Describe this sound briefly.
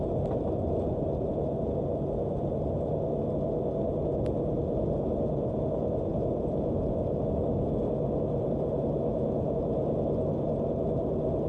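Steady engine and road noise inside a truck cab cruising at highway speed, with three faint ticks.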